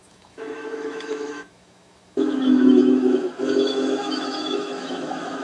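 A diesel locomotive's air horn, heard faintly through a TV's speakers: a short blast about half a second in, a brief pause, then a longer held blast that carries on more quietly.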